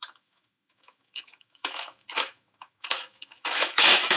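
Short rustling and knocking handling noises, close to the microphone, coming in quick bursts after a quiet first second and a half; the loudest is a thump about four seconds in.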